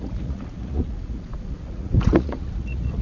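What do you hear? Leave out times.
Wind buffeting the microphone over water splashing against a kayak's hull.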